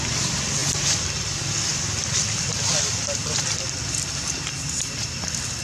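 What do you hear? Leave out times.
A steady low rumble with faint, indistinct voices in the background, and an occasional click.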